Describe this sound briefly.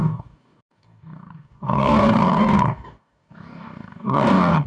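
American bison bellowing: three loud, deep roars.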